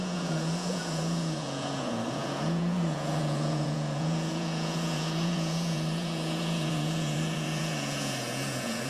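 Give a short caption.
Super Farm class pulling tractor's diesel engine running hard under full load as it drags the weight sled, loud and steady, its pitch sagging and wavering several times as the load bites.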